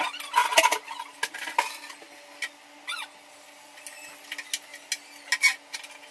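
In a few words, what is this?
wooden boards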